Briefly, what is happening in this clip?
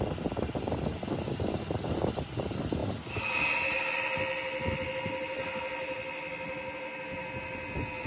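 Metalworking on steel: the sputtering crackle of stick arc welding and the steady hiss of a gas cutting torch, changing several times between tasks.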